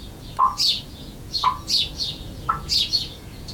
Luttons, UK - down the drainpipe ...
down the drainpipe ... droplets recorded at the bottom of a downpipe ... single lavalier mic blu tacked to a biro placed across the grating ... background noise ... bird calls from collared dove ... blackbird ... house sparrow ... wren ...
Malton, UK, 6 June 2017, 05:30